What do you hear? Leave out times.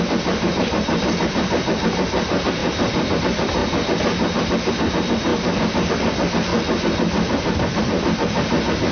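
QR PB15-class steam locomotive 448 running under steam, its noise steady with a rapid, even beat throughout.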